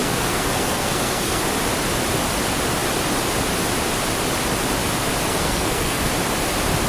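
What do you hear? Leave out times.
Låtefoss twin waterfall pouring onto rocks: a steady, loud rush of falling water, spread evenly from deep to high.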